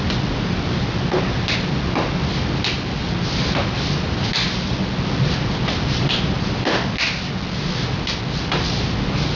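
Sharp, irregular slaps of hands striking hands and forearms during fast empty-hand martial arts drills, about nine in all, the loudest near the middle and two-thirds through, over a low steady hum.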